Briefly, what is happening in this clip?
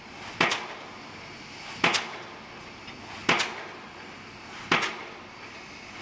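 Diesel impact pile hammer driving a steel pile.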